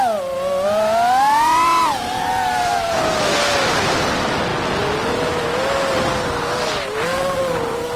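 FPV quadcopter's brushless motors and propellers whining, the pitch rising and falling with the throttle. A rush of wind noise comes in around the middle, while the pitch sits low.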